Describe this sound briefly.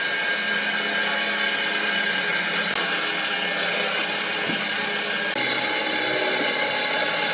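Workshop sounds: a run of sharp knocks.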